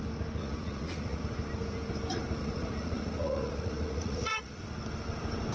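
Excavator's diesel engine running steadily with a held whine over it, a few faint clanks, and one short sharp pitched toot about four seconds in.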